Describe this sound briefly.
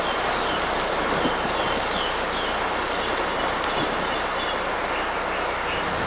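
Flames burning through a windshield wiper motor assembly: a steady rushing hiss with scattered crackles.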